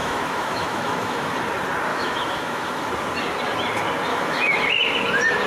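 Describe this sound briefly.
Small songbirds chirping in three short bursts of quick twittering calls, with quieter stretches between.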